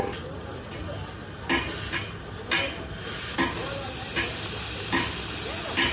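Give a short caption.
Sharp metal-on-metal knocks.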